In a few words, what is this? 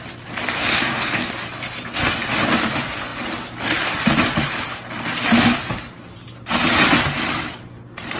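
packing paper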